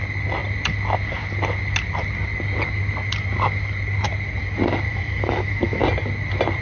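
Close, irregular chewing and mouth sounds from people eating, with a few sharp clicks scattered through. A steady high whine and a low hum run underneath.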